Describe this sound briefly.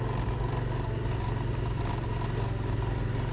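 Suzuki V-Strom's V-twin engine running at steady low revs on a climb, with rattling and clatter as the bike rolls over a rough gravel track.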